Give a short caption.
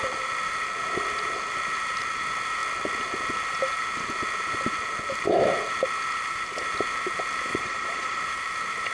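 Underwater sound: a steady hum of several held tones throughout, broken by a few short gurgling bursts.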